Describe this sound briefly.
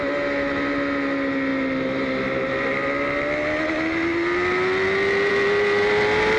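BMW S1000RR's inline-four engine at racing speed, heard from on the bike.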